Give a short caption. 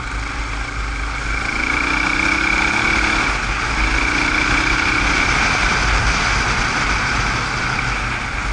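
Dual-sport motorcycle engine running under way on a gravel road, with wind rumbling on the helmet-mounted camera. The engine note climbs several times as the rider opens the throttle.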